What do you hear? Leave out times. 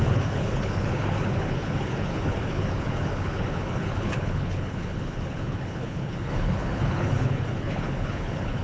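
Mack dump truck's diesel engine heard from inside the cab, pulling up through the gears: its pitch climbs and drops back at each of three gear changes.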